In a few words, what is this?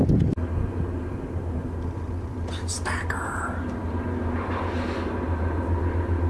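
diesel locomotive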